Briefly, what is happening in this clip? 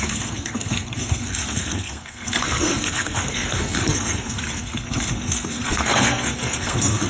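Schnauzer puppies and their mothers playing.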